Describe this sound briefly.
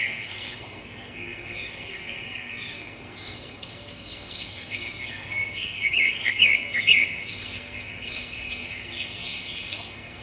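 A bird singing.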